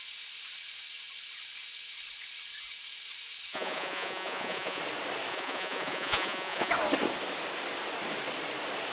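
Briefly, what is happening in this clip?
Steady rushing splash of pond aerators churning the water.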